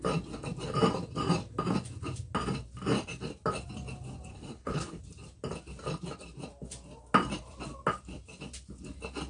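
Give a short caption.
A stone pestle grinding in a stone mortar (Indonesian ulekan and cobek).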